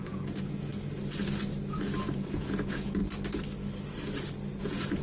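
Hands kneading a stiff flour-and-egg dough on a countertop: soft, irregular pats, presses and small squishes, a couple of them a little louder, over a steady low hum.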